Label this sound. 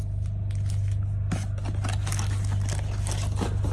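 plastic wrapper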